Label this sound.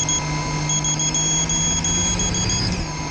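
quadcopter motors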